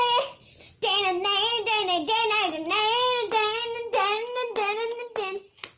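A young boy singing in a high voice without accompaniment: a short phrase that breaks off about half a second in, then a longer line with a wavering, sliding pitch from about a second in until just before the end.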